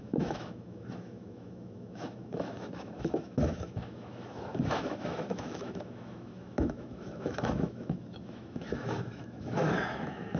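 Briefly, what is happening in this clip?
Cardboard shipping box being cut open with a knife: the blade scrapes and slices through packing tape and cardboard, with irregular sharp knocks and spells of tearing as the box is handled.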